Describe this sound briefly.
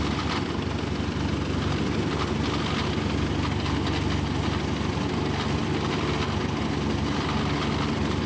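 Combine harvester engine running steadily at an even speed, with no revving.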